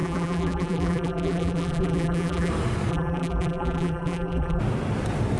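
Steady low vehicle rumble heard from inside a car's cabin, with a few faint clicks near the end.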